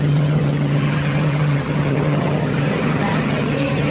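A steady low mechanical hum over a wash of background noise, fading a little as it goes, with faint voices near the end.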